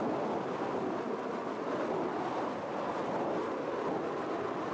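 Storm surf breaking on a sandy beach, with strong wind buffeting the microphone: a loud, steady rush of noise.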